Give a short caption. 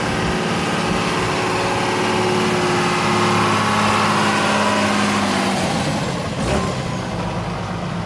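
John Deere 6068 six-cylinder diesel engine of a John Deere 6615 tractor running steadily.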